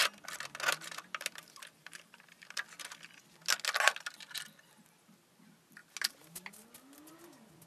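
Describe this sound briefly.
Fabric being handled and arranged at a sewing machine: scattered clicks and taps with rustling.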